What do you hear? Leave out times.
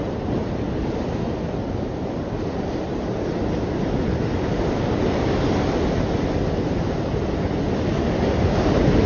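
Ocean surf breaking among rocks and washing up a sandy beach.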